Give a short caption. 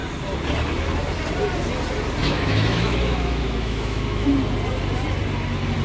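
Street traffic: motor vehicle engines running with a steady low rumble, and voices in the background.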